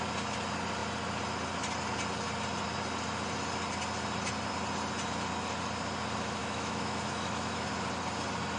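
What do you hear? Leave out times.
International Harvester 956 XL tractor's six-cylinder diesel engine running steadily under load, pulling a mounted plough.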